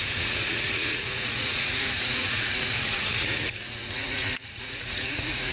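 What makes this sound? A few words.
motorcycle engine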